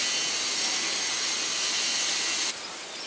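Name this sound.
insects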